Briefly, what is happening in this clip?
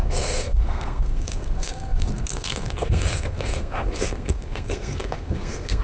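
Close-up eating sounds: meat pulled apart with the fingers and chewed, with many small wet clicks and crackles.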